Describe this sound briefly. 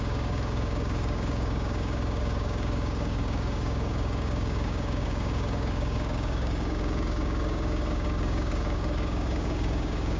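Honda GX160 single-cylinder four-stroke engine driving a generator, running steadily under electrical load.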